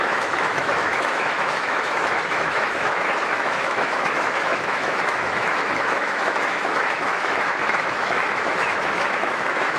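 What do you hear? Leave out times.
Audience applauding steadily and at length, a dense even clapping.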